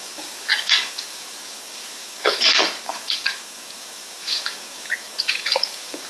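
A dog biting and crunching snow, a string of irregular crisp crunches and clicks, the loudest about two and a half seconds in.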